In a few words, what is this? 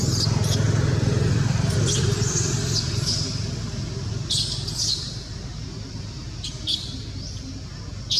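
vehicle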